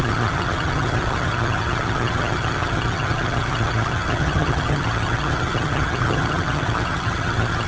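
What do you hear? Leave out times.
A truck engine running steadily as the traffic management vehicle creeps along.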